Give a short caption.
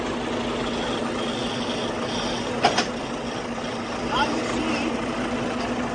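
Volvo semi-truck's diesel engine idling steadily.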